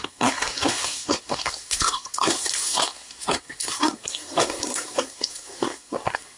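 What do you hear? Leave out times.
Close-miked eating of thick, sauce-coated Carbo Buldak stir-fried noodles.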